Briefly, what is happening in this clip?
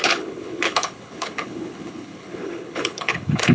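Small plastic ball rolling and clattering against the LEGO bricks of a hand-tilted marble maze, in short bursts of sharp clicks separated by quiet pauses as it stops and starts.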